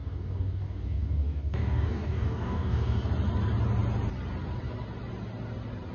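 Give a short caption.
Freight train of bogie tank wagons rolling past: a steady low rumble of wheels on rail.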